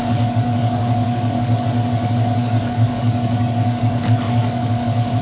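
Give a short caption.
A steady low machine hum with a few fixed tones, with a few faint soft taps as hands knead pastry dough on the counter.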